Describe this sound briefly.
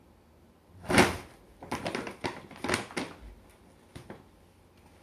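A paper shopping bag rustling and crinkling as a Norwegian Forest cat moves inside it.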